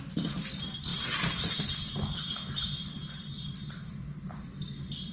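Labrador retriever puppies moving about a pen with a wooden floor and blanket: faint scattered scuffs and taps over a steady low room hum.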